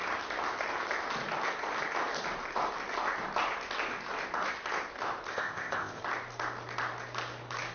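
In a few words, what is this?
audience applause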